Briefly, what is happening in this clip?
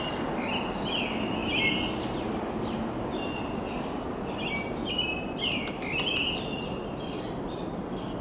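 American robin singing: an unbroken run of short, slurred whistled phrases with barely a pause between them, over a steady low background noise.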